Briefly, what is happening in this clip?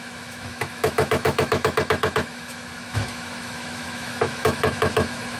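Paintless dent repair tools striking the panel: a slide hammer jerking on glued pull tabs and a hammer tapping down through a knockdown tool, in quick runs of sharp taps and spaced single strikes.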